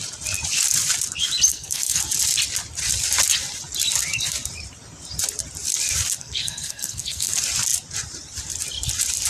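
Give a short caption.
Wet nylon cast net being pulled open by hand on grass: irregular rustling and crackling of the mesh, with small catfish flapping in it.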